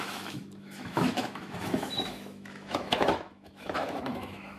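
Cardboard packaging and plastic wrap being handled as a cardboard insert is lifted off a boxed unit: rustling and sliding with a few knocks, about two seconds apart. A faint steady hum sits underneath.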